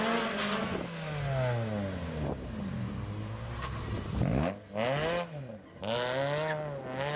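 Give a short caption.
Honda Civic hatchback with a loud aftermarket exhaust, revved hard as it pulls away. The engine note climbs and drops again and again through revs and gear changes.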